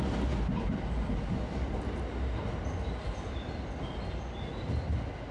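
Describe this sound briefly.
Electric commuter train running at about 40 km/h, heard from inside the front of the train: a steady rumble of wheels on rail, with irregular clacks and knocks as the wheels run over points and rail joints.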